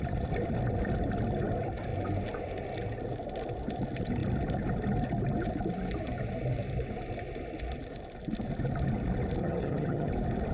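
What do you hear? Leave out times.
Muffled underwater noise picked up through a GoPro's waterproof housing: a dense low rumble of scuba divers' exhaled bubbles and water movement, surging and easing.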